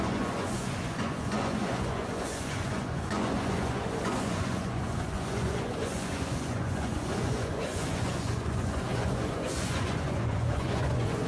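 Snack packing line with a bucket elevator running: steady mechanical noise broken by sharp clacks in the first few seconds and short hisses later on.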